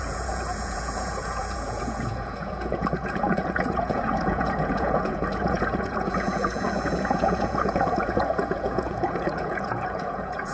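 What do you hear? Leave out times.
Underwater sound picked up through a GoPro housing: a steady low rumble and wash of water.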